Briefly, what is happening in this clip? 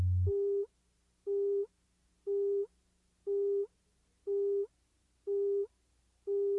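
Videotape leader audio.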